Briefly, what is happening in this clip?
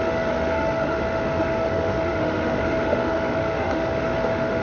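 Steady whirring hum with a constant faint whine from the running LED moving-head lights' cooling fans, with a few faint clicks as the display's menu buttons are pressed.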